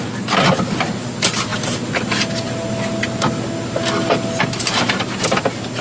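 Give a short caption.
Scattered small plastic clicks and rattles of wiring-harness connectors being released and unplugged from the back of a Ford F-150's center-stack radio and climate-control bezel.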